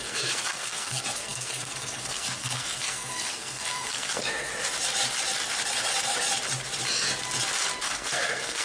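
A cloth pad scrubbing Silvo polish over the oxidised aluminium hood of a Kirby vacuum cleaner in quick, irregular strokes, working the corrosion off the metal.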